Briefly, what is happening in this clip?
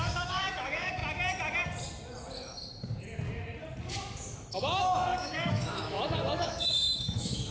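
Basketball game in a large echoing gym: the ball bouncing on a wooden court amid repeated knocks and players' voices calling out.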